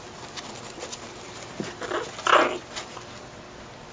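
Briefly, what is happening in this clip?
Two five-week-old Chihuahua puppies play-fighting, giving short yaps and growls in scattered bursts.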